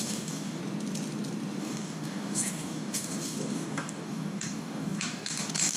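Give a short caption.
Plastic garlic-salt shaker being shaken and handled.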